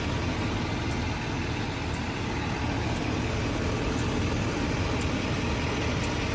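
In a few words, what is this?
vehicle engine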